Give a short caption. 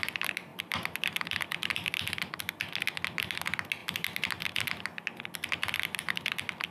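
Fast, continuous typing on a JRIS65 mechanical keyboard fitted with stock Gateron Vermilion Bird switches, a PC plate, plate and case foam, and PBT keycaps: a dense stream of crisp keystroke clacks.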